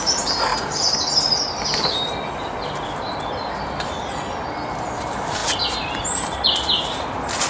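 Birds chirping in short high phrases, twice, with a few light clicks over a steady background hiss.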